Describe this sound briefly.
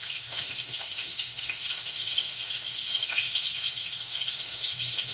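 Breaded chicken pieces deep-frying in hot oil in a wok.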